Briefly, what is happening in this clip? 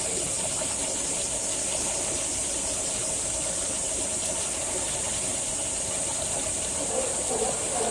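Steady outdoor background noise: a constant high-pitched hiss over a lower steady drone.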